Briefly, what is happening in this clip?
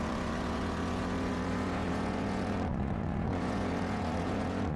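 Harley-Davidson Iron 1200 Sportster's air-cooled V-twin running through a Cobra El Diablo 2-into-1 exhaust at highway cruising speed, with wind and road noise.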